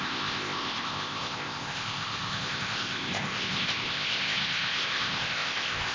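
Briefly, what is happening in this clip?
H0-scale model trains running on the layout's track: a steady hiss of wheels rolling on the rails and the whir of the small motors.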